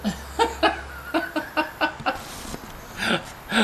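A person laughing in a quick run of short, high-pitched bursts, with two more bursts near the end.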